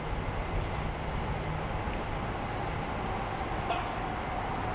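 Steady rush of road traffic crossing the bridge, a continuous tyre-and-engine noise.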